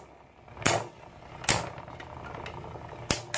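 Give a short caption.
A few scattered clicks.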